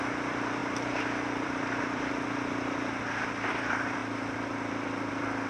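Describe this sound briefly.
Suzuki DR650's single-cylinder four-stroke engine running under way on a gravel track, with wind and road noise.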